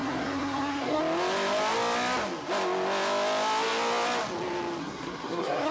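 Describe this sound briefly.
Onboard sound of an Osella PA9/90's BMW S14 2.5-litre four-cylinder engine at racing speed. Early on there are quick ups and downs in the revs.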